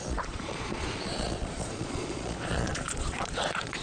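A Chihuahua licking a man's face: faint scattered mouth clicks, then a quick run of small clicks near the end.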